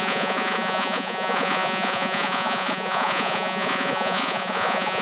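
Air-resistance rowing machine's fan flywheel spinning hard under all-out rowing: a rushing whoosh that swells with each stroke.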